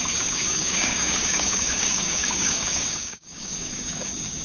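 Crickets chirring, a steady high-pitched trill that breaks off for a moment a little past halfway.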